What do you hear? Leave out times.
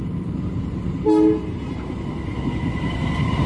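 Passenger train passing through on the adjacent track at close range.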